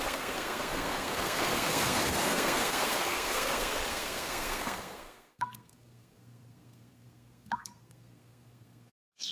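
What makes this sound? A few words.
bird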